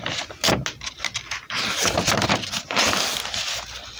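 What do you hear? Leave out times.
A paper picture-book page being turned by hand.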